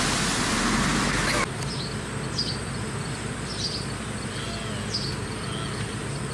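Outdoor ambience: a steady rushing noise stops abruptly about one and a half seconds in, leaving a steady high insect drone with a short high chirp repeating about once a second.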